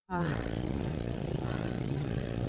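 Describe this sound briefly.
Wind buffeting the microphone and tyre rumble from a mountain bike rolling along a paved street.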